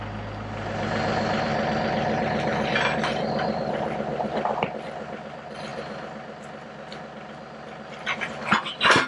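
A compact tractor's engine running, louder for a few seconds as the tractor moves off, then fading. Just before the end comes a cluster of loud metal clanks as a steel pulverizer frame is tipped over onto its side.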